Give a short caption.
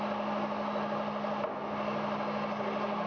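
Tarnow 22 x 105 engine lathe running under power: its 10 HP main motor and geared headstock give a steady hum with gear whine.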